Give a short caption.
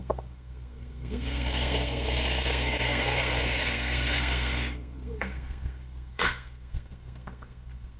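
A wooden stick scraping wet clay on a spinning potter's wheel as a jar is trimmed.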